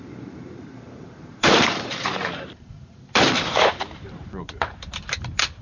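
Two shotgun shots at clay targets, about a second and a half apart, each with a short echo. A few light clicks follow near the end.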